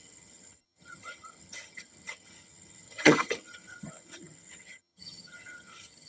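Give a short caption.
A steady high insect drone with scattered short bird chirps, broken by occasional knocks and rustles of bamboo poles being handled.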